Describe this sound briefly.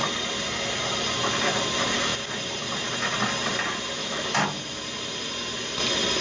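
Drill press running steadily while its bit drills into an aluminum casting, cutting an undersize hole ahead of a 3/16-inch reamer. There are a few brief clicks.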